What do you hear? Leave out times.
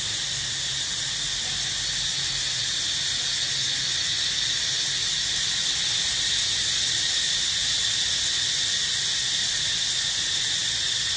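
Steady, continuous high-pitched drone of insects, unbroken throughout.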